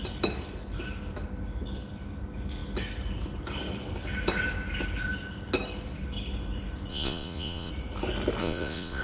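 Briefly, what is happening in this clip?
Glassware clinking: a small glass flask knocking against the rim of a glass funnel a handful of times, with sharp light clinks spread out, as the last of a liquid is drained from the flask into the funnel.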